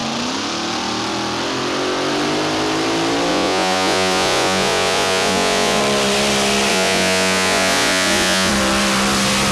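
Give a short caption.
Super modified four-wheel-drive pulling truck's engine running at a steady speed.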